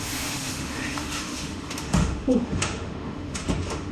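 A balcony door's handle and latch being worked: a few sharp clicks and knocks, the loudest about two seconds in, over a steady low hum.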